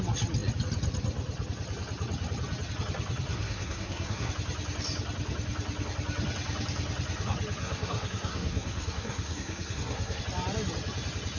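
Engine of the small vehicle carrying the recorder, running steadily with a fast, even low throb as it drives along.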